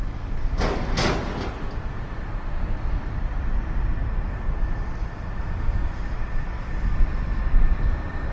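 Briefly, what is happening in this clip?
Jet airliner engine noise.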